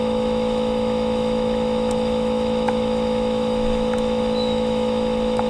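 Steady electrical hum in the recording, a constant low buzz with a few faint clicks.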